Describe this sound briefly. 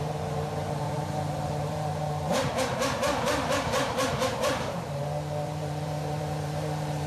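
Race car engine idling steadily.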